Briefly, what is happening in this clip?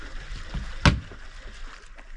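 Boat on open water: a steady motor hum under a wash of water noise.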